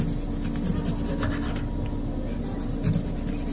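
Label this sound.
rubbing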